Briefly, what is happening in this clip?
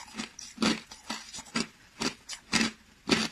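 Hard clear ice being bitten and chewed.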